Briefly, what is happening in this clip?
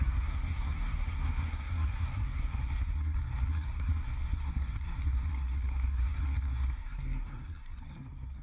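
Yak-52's nine-cylinder Vedeneyev M-14P radial engine idling steadily on the ground, heard from the cockpit.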